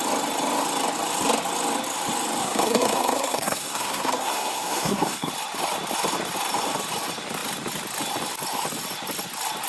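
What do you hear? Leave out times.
BURT wood lathe running with a gouge cutting a spinning blank of wood and resin: a steady machine hum under continuous scraping, with frequent short clicks as the tool meets the uneven surface.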